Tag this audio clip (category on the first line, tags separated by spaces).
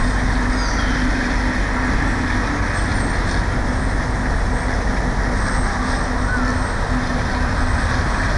Soundscapes > Nature
nature artistic-intervention alice-holt-forest soundscape data-to-sound phenological-recording weather-data raspberry-pi sound-installation natural-soundscape modified-soundscape Dendrophone field-recording